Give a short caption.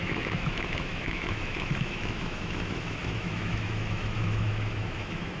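N-gauge model train running on its track.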